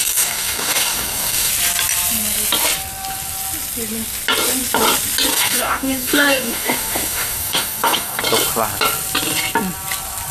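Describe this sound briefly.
A metal spoon stirring and scraping food in an iron wok, with many sharp scrapes and knocks of the spoon against the pan over a low frying sizzle.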